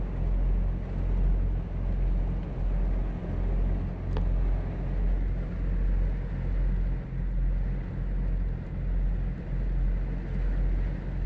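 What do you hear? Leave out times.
Rain falling on a Kenworth semi truck's windshield and cab, heard from inside the cab, over the low, steady rumble of the truck's idling diesel engine, which pulses gently and evenly.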